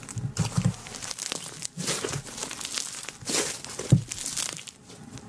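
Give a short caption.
Pink textured slime squeezed, pressed and pulled by hand, giving irregular crackling pops and squishes.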